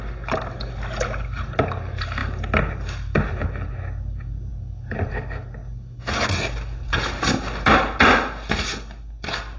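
A stir stick scraping and sloshing through mixed paint in a plastic mixing cup, in soft irregular strokes over a low steady hum. From about six seconds in, louder crinkling rustle of a paper paint strainer cone being pulled off the wall and opened.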